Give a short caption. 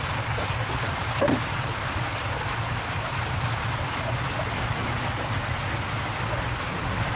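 Steady rush and trickle of circulating aquarium filtration water.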